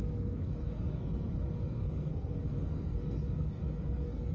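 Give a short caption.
Steady low rumble in an Airbus A319's cabin while taxiing, the jet engines at low taxi power, with a steady hum running through it.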